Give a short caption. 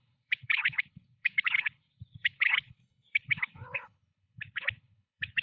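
Common quail calling: sharp, clipped notes in quick groups of two or three, repeated over and over.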